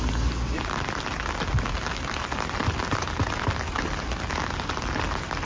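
Steady rain, with many irregular drops tapping sharply, as on an umbrella close by, from about half a second in. A low rumble sits under it at first.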